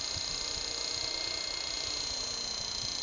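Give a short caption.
Electric Belt CP radio-controlled helicopter hovering.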